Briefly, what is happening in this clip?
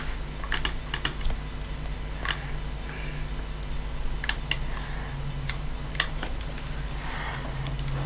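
Computer mouse and keyboard clicks while working in a drawing program: scattered single clicks and short runs.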